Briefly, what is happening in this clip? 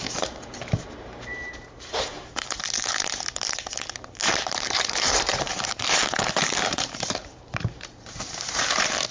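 Foil wrappers of Panini Classics football card packs crinkling and tearing as the packs are opened by hand: several long runs of rustling with sharp snaps, broken by a few short pauses.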